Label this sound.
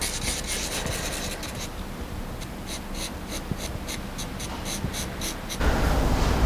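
pencil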